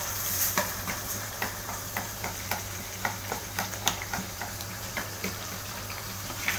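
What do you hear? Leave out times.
A spatula stirring thick chili sauce (sambal) in a wok.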